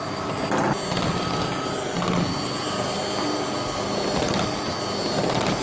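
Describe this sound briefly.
Kitchen handling noises while brownie batter is being made: about five sharp knocks and clatters, spread out, over a steady faint hum.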